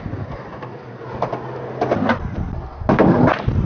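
Skateboard wheels rolling on pavement with several sharp board clacks, then a loud crash about three seconds in as the skater slams onto the asphalt.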